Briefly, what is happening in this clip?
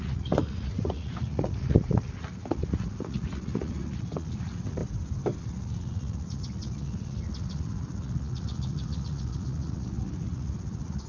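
A steady high insect chorus of crickets runs throughout over a low steady rumble.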